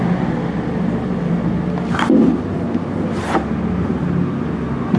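Cardboard product box being handled: a sharp tap a little over two seconds in, a softer brushing stroke about a second later, and a faint tick near the end, over a steady low hum.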